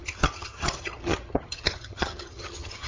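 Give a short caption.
Frozen passion fruit ice being bitten and chewed: a continuous run of sharp, crisp crunches as the hard ice breaks between the teeth.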